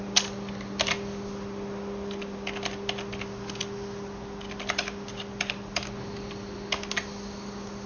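Computer keyboard keys being typed in irregular short runs of clicks, entering numbers into a calculator program, over a steady low hum.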